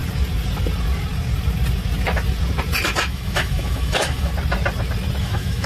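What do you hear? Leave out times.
Scattered metallic clinks and knocks of hand tools and a lower control arm being fitted to the subframe.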